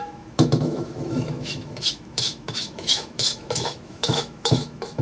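A spatula scraping tomato sauce and rigatoni out of a pan in quick repeated strokes, about three a second.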